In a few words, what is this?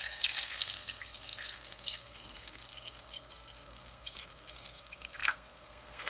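pouring water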